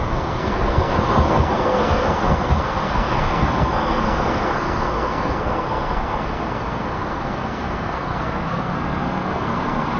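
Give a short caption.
Warsaw tram running on its rails: a steady rumble of wheels and track with a traction-motor whine.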